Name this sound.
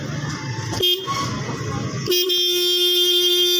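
car horn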